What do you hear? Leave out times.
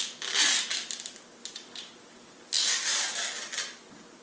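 Athletic tape being pulled off the roll in three short ripping pulls.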